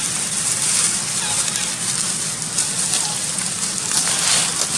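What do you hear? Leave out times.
Dry leaf litter crackling and rustling as crab-eating macaques scramble and scuffle over it, over a steady high hiss.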